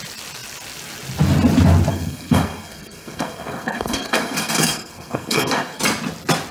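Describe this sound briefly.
A spatula scraping and knocking against a frying pan of cooked pasta and broccoli as it is stirred.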